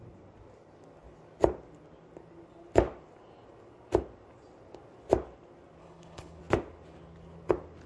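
Kitchen knife tip stabbed repeatedly through raw pork belly skin, knocking on the cutting board six times, about once a second, starting about one and a half seconds in. The skin is being pricked so it turns crisp when roasted.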